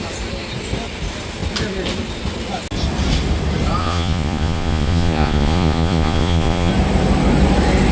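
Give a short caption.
Passenger train running on the rails, heard from aboard the coach.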